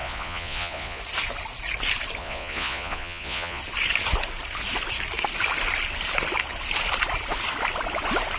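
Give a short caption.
Thick pond mud and shallow water sloshing and squelching, with irregular splashes, as a person wades through a drained pond and gropes through the mud by hand.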